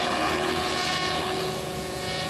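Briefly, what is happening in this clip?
Goblin 700 radio-controlled helicopter in flight.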